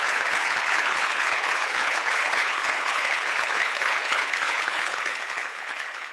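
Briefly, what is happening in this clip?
Audience applauding steadily.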